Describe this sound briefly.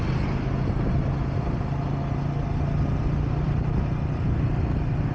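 Motorcycle engine running at a steady cruising speed, heard from the rider's seat as an even, low hum with road noise.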